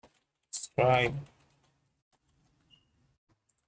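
A few faint computer-keyboard clicks as a short command is typed and run, broken by one short spoken word about half a second in; otherwise near silence.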